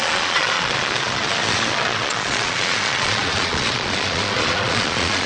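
Steady rumbling, hissing noise of ice-hockey play in a large, mostly empty arena, with skates working on the ice.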